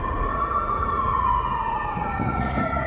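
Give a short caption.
Emergency vehicle siren wailing, its pitch sweeping slowly up and down, over a low rumble.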